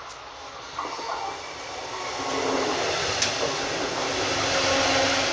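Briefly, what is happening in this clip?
Passenger train passing close along the platform.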